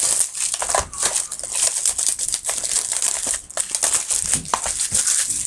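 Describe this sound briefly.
Trading-card boxes and packs being opened and handled by hand: a continuous run of scratchy tearing, crinkling and rustling of cardboard and wrapper, with short clicks as cards and boxes are set down on a desk.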